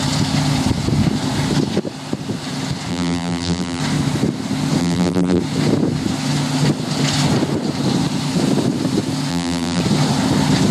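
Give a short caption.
New Holland CX8040 combine harvester running steadily under load while cutting and threshing wheat: a constant engine drone over the rush of the machinery, growing slightly louder as it comes closer.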